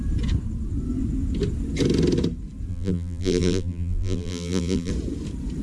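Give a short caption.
Cordless drill whirring in several short bursts as it drives the screws out of a van's plastic headlight trim, over a steady low rumble.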